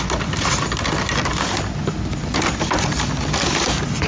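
A cardboard toy box with a clear plastic window being opened and handled by hand: an irregular run of light clicks, taps and crinkles, the loudest about three seconds in.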